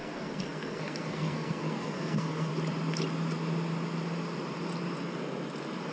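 Steady rush of flowing water with wind on the microphone, a low steady hum through the middle and a few faint ticks.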